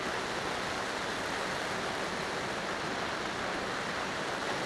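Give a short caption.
Wind rushing over the onboard camera microphone of an FPV model aircraft in flight, with a faint steady motor-and-propeller hum underneath.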